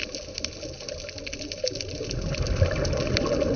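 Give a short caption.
Scuba diver's regulator breathing heard underwater through the camera housing.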